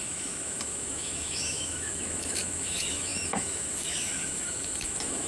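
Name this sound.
chisel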